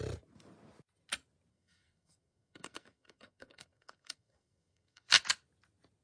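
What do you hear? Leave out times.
Home-built Lego AK-47 toy gun being fired.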